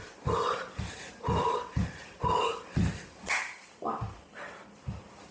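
Dancing feet thumping on the floor about twice a second, with short breathy vocal sounds from the dancer in time with the steps. A single sharp snap about three seconds in is the loudest sound. The steps thin out and fade near the end.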